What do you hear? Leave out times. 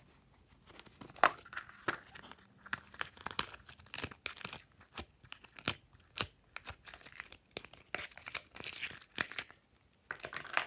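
Hands squeezing, stretching and folding a lump of glossy pink slime, making irregular sticky pops and crackles with short quiet pauses between handfuls.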